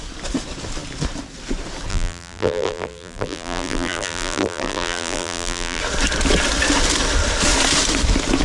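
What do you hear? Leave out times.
Wind rushing over a moving camera's microphone with rough rolling rumble, broken by scattered knocks and rattles.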